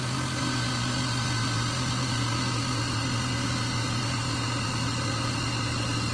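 Electric countertop blender running at a steady speed, its motor holding one constant hum, as it blends a thick mixture of milk, wafer biscuits and caramel flan powder.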